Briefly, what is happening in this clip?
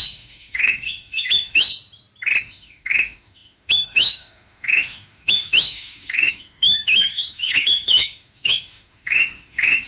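A busy flock of ruby-throated bulbuls (kutilang emas) calling together: many quick chirps and short falling whistled notes overlapping without pause, a noisy bird-trapper's lure recording.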